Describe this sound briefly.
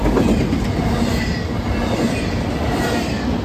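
Intermodal freight cars rolling past close by: a steady rumble of steel wheels on rail with repeated clickety-clack over the rail joints and a faint wheel squeal at times.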